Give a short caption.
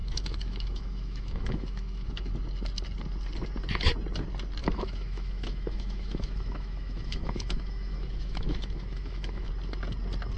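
Irregular knocks and wet slaps of fish being handled and dropped on a plywood board, over the steady low hum of a boat's engine.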